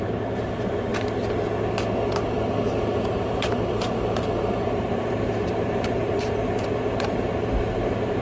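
A tarot deck being shuffled by hand, with soft clicks of the cards every second or so over a steady low hum.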